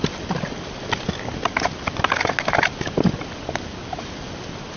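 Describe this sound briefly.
Wooden spatula knocking and scraping against a nonstick frying pan as a pancake is turned.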